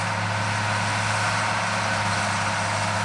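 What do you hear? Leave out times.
Heavy diesel engine of earthmoving machinery running steadily.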